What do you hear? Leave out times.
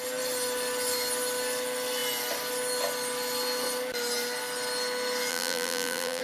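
Handheld electric power planer shaving a wooden slab, its motor whine sagging in pitch each time it bites into the wood and recovering.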